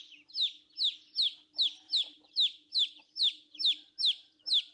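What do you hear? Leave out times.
Domestic chicken chick peeping loudly and insistently.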